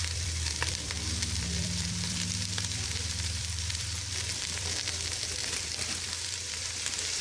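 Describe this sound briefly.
Shredded collard greens and sautéed onions sizzling in a stainless steel pot, a steady frying hiss.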